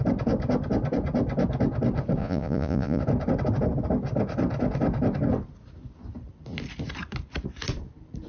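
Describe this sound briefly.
A coin scratching the coating off an Illiko Banco scratch-off lottery card.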